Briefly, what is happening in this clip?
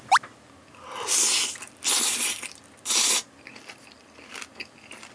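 A person chewing a mouthful of soft tteokbokki rice cake in sauce.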